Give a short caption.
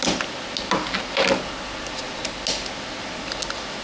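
Handling noise from a small plastic pocket speaker and an iPod being moved about on a wooden desk: scattered clicks and light knocks.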